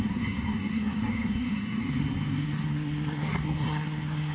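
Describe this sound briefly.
1980 Honda GL1100 Gold Wing's flat-four engine idling during warm-up from a cold start, its freshly rebuilt carburettors in synch.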